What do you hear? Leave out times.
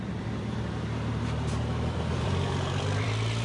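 Diesel race trucks running at low revs as they move past.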